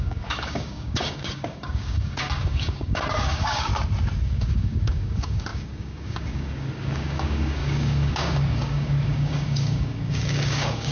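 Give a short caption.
A thin black plastic bag crinkling and rustling as it is pulled open by hand.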